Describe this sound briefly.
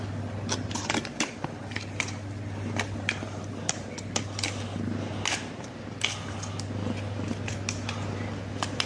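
A kitten batting, clawing and rolling at a red ribbon on a mat: irregular light scratches, rustles and clicks over a steady low hum.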